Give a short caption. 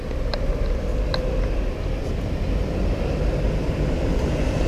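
Steady low city-street rumble with a few scattered small clicks.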